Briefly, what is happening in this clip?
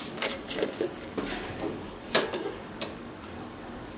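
Metal measuring spoon stirring miso seasoning in a plastic measuring cup: irregular scrapes and clinks against the cup.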